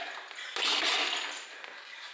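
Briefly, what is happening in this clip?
Boxing gloves striking a floor-to-ceiling ball.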